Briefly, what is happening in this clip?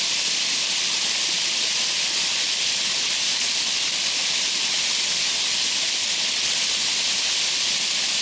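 Water spilling steadily over the low concrete ledges of a stepped artificial cascade, a constant even rush of falling water.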